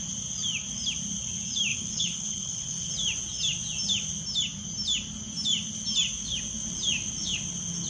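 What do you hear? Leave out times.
Outdoor ambience of steady high-pitched insect buzzing over a low hum.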